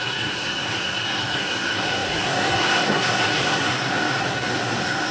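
Jet aircraft engine running steadily on the ground: an even rushing noise with a steady high whine.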